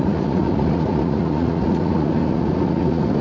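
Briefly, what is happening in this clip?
Steady cabin roar of an Airbus A319-132 at cruise, from airflow over the fuselage and its IAE V2500 turbofan engines, heard from a window seat.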